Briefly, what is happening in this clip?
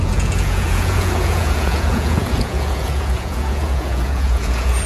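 Safari tour truck driving along, its engine and road noise making a steady low rumble.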